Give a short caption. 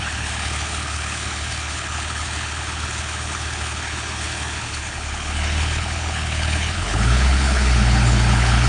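A four-wheel-drive ute's engine idling low.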